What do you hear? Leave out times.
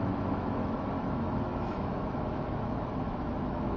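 Old McGraw Edison Eskimo two-speed box fan running, just switched to its low speed: a steady rush of air over a motor hum that gradually gets quieter as the blade settles to the slower speed.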